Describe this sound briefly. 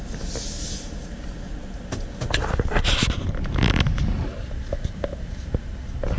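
Car running along a street, heard from inside the cabin: steady low engine and road rumble.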